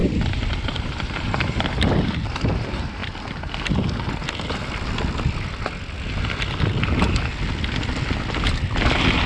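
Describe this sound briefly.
Kona Honzo CR carbon hardtail mountain bike descending a dirt trail at speed: tyres rumbling over the dirt with frequent rattles and knocks over bumps, under heavy wind noise on the microphone.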